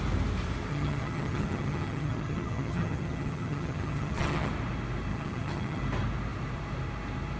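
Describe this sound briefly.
Garbage truck's diesel engine running.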